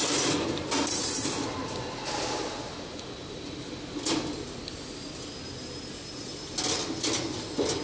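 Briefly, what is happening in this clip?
XLC 2D CNC wire bending machine working through a bending cycle: four bouts of loud mechanical noise as it feeds and bends steel wire, with a steady hum between them.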